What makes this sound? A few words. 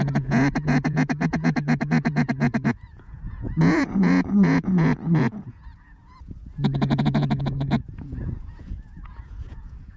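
goose call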